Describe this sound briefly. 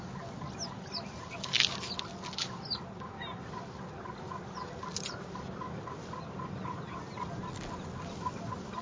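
Domestic fowl calling, with many short, repeated calls, mixed with scattered sharp clicks and knocks.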